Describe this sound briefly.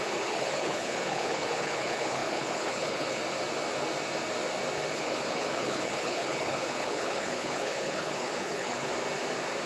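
Handheld hair dryer running steadily, blowing warm air through the hose of a soft bonnet hooded dryer attachment: an even, continuous whir with a faint high whine.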